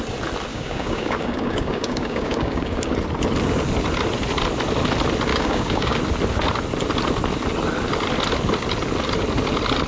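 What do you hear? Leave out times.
Mountain bike riding over a rough dirt trail: a steady rumble of tyres on the ground.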